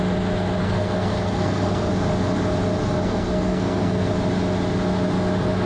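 Boat motor running at a steady speed, a constant hum over a steady rushing noise.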